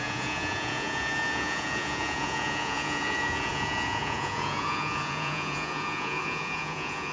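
Stand mixer motor running steadily with a thin whine that rises slightly in pitch, its flat beater working almond and coconut flour into a wet cookie dough.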